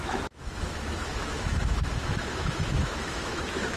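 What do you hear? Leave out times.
Wind buffeting the microphone in low gusts over the steady wash of choppy sea water.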